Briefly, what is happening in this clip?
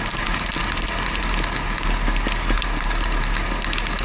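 Rain and spray crackling on the camera of a trials motorcycle riding down a wet, stony track, as a dense, irregular patter over a steady muffled hiss.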